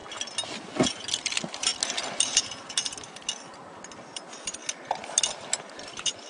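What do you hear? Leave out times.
Climbing rack of carabiners and cams clinking and jangling irregularly on a climber's harness as he moves up a rock crack, with a few louder knocks along the way.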